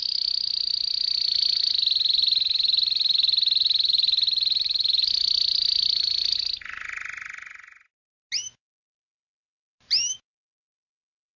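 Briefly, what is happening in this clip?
Domestic canary singing: long, rapid rolling trills, first lower.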